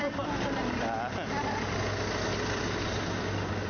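Vehicle engine idling steadily, a constant low hum, with a few brief voices about a second in.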